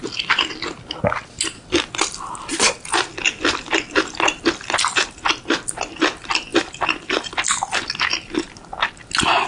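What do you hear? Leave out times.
Close-miked eating of Shin Ramyun with dumplings: steady wet chewing and biting.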